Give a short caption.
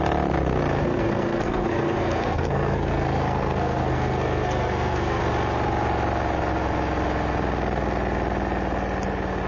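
Honda VTX 1300R's V-twin running through Hard Krome K2 exhaust pipes fitted with Michael's Resonator baffles, heard from the bike while riding.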